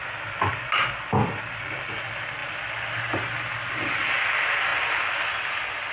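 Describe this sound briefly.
Wheat-flour dosa batter sizzling on a hot tawa as it is ladled on and spread.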